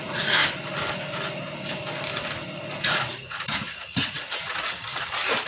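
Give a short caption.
Irregular light knocks and clicks over a steady hum.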